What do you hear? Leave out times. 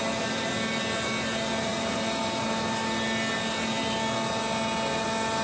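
CNC knife-cutting machine running, its pneumatic oscillating knife cutting circles out of felt sound-insulation cotton: a loud, steady machine drone with a buzz.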